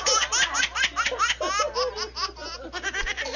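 High-pitched laughter in quick, breathless peals, several a second, easing off about halfway through.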